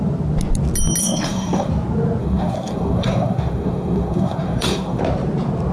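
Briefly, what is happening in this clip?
Paper pages of a thick hardcover textbook being turned, each turn a short papery flap or swish.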